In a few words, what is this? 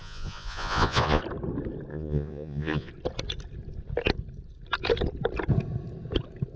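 underwater water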